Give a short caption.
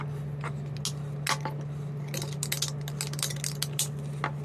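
Hard ABS plastic clock-speaker casings being handled.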